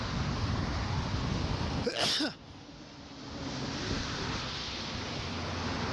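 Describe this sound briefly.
Wind buffeting the microphone, a steady rough rumble and rush.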